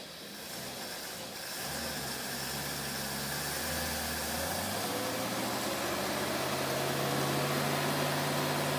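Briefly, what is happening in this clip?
Engine running on a Rochester marine carburetor under test, kept running by holding the choke.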